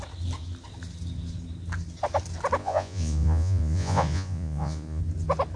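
Southern red-billed hornbills clucking in short groups of notes, a cluster about two seconds in and a pair near the end, with light taps as their bills peck seed on a wooden stump.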